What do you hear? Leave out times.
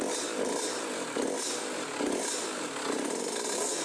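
HM Derapage two-stroke dirt bike engine revved over and over through its aftermarket exhaust.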